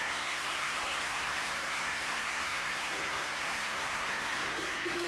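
Theatre audience applauding, loud and even, starting abruptly.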